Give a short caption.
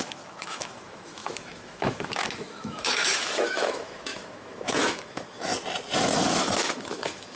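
A cardboard parcel being torn open by hand.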